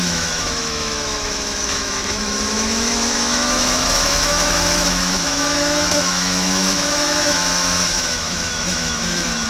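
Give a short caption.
Onboard sound of an IndyCar's Honda 2.2-litre twin-turbo V6 at racing speed, stepping through gearshifts.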